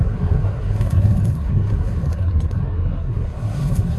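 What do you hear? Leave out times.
Low, steady rumble of a car's engine and tyres heard from inside the cabin while driving slowly.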